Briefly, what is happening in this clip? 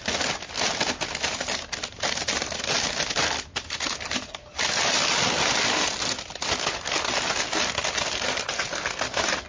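Clear plastic packaging bag crinkling loudly and continuously as hands squeeze and rummage through it, full of toy plastic kitchen pieces.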